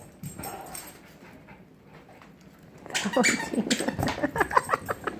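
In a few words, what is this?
dog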